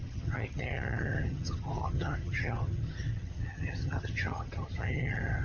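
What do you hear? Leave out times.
A person whispering in short hushed phrases, with scattered clicks and low rumbles from a hand-held phone being handled.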